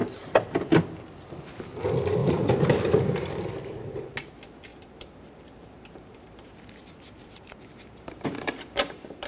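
Door latch mounting bolts being started by hand into a steel car door: a quick run of light metallic clicks and taps, a rough scraping stretch about one and a half seconds in, then a few more clicks near the end.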